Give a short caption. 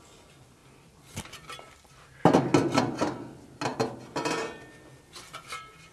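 Metal heat-deflector bars being laid into a gas grill's firebox over the burners, clattering and clinking against the steel in several bouts after a quiet start.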